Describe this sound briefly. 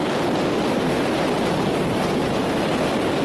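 Steady drone of a motor launch running at speed, mixed with wind buffeting the microphone.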